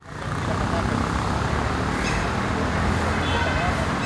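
Steady rumbling noise of a nearby motor vehicle and road traffic, with faint distant voices.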